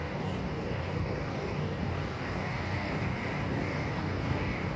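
Truck-mounted crane's engine running steadily with a low drone while the crane hoists a casualty up from below.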